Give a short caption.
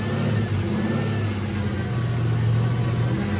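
Freshly rebuilt GM L99/LS3 6.2-litre V8 starting for the first time, catching right away and running steadily with a few brief revs.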